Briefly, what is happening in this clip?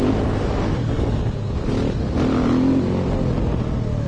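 Sport ATV engine running under throttle as it rides, its pitch rising and falling a few times as the revs change, with other dirt bike engines close by.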